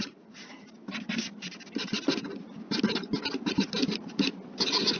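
Stylus scratching across a drawing tablet's surface in a run of short strokes with brief pauses, the strongest strokes near the end.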